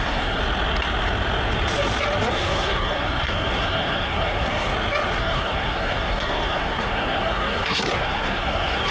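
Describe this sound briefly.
Steady mechanical hum with a few light metallic clicks and taps from handling a pierced brass lantern panel.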